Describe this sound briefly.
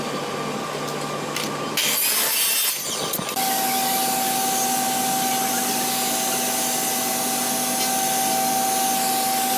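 Electric miter saw cutting through hardwood strips.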